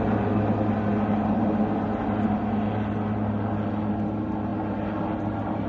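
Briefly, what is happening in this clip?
Heavy cargo helicopter in flight with a chairlift tower slung on a long line: a steady, even-pitched rotor and engine drone that fades slowly as it moves away.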